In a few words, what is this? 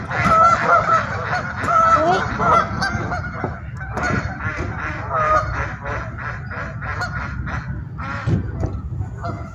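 goose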